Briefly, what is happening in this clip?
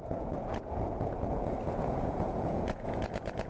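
Paintball markers firing.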